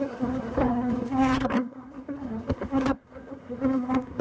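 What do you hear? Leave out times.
Honeybees buzzing loudly around open hives, a close steady drone.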